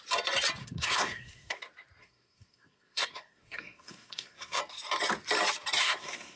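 Gutter end cap handled and fitted against a gutter section: scraping and rubbing of the pieces with a sharp click midway, after a short quiet spell, then a longer stretch of scraping near the end.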